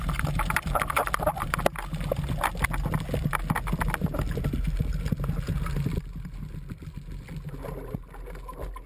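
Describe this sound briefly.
Water rushing and sloshing as heard through an underwater camera housing while a freediver swims, with scattered knocks.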